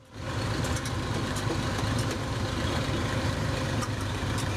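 Mustard-oil expeller (a screw press on a trailer) running under its engine: a loud, steady mechanical hum with scattered light clicks, starting abruptly a moment in.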